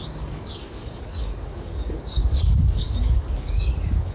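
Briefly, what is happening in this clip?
Several small birds chirping and trilling in a forest, with gusts of wind buffeting the microphone.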